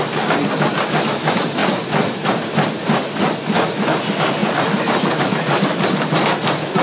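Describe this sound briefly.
Several people sprinting on treadmills: a fast, continuous run of footfalls striking the moving belts over the steady whir of the treadmills.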